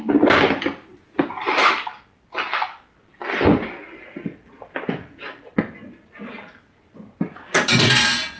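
Hand-tool handling sounds as fasteners and tools are picked up: a string of short, uneven knocks and rustles, with one louder clatter about seven and a half seconds in that rings on faintly.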